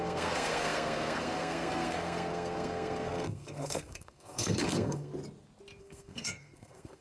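Range Road RR400 wood chipper's engine running steadily while leafy branches are fed through. About three seconds in it gives way to a few sharp metal clunks and clicks from the chipper's tow-hitch ball coupler being worked.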